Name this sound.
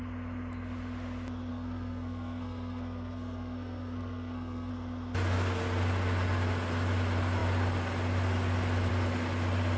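locomotive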